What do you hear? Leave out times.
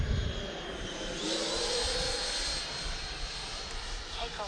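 Electric ducted fan of a 90mm F-22 model jet flying by, a high thin whine.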